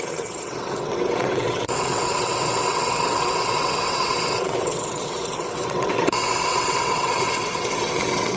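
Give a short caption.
Benchtop drill press running, its twist bit cutting through an aluminium heatsink. The motor sound is steady, and the higher cutting tones change a few times as the bit is fed in.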